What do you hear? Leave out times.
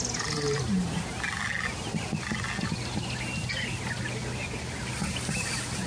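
Wild birds calling and chattering in the background.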